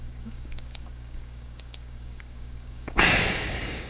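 A few faint clicks, some in pairs, over a low steady hum, then about three seconds in a loud breathy exhale into the microphone that fades out.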